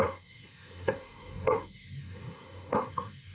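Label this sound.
clicks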